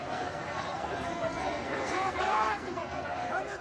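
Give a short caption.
Large crowd of marching protesters: many voices talking and calling out at once in a dense, continuous hubbub.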